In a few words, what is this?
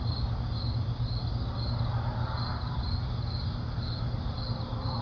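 cricket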